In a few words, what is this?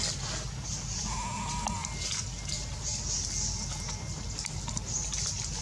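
baby monkey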